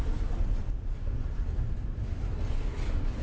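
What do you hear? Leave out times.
Double-stack container well cars of a CSX intermodal freight train rolling past at close range. Their steel wheels on the rails make a steady, loud, low rumble.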